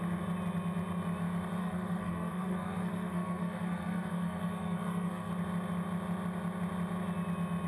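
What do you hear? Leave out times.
DJI Phantom quadcopter's electric motors and propellers buzzing steadily, heard up close through the GoPro mounted on the drone: a strong low hum with a fainter whine above it, hardly changing.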